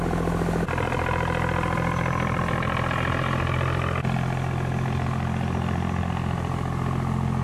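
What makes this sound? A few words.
barge engine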